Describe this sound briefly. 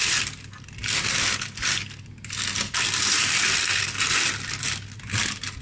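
Disposable plastic piping bag crinkling and rustling in irregular spells as it is handled and filled with choux pastry dough.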